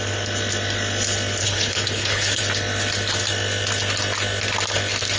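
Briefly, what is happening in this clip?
Light crinkling and crackling of a thin plastic wrapper being peeled off a stick of M-Seal epoxy putty, scattered irregular clicks over a steady low hum.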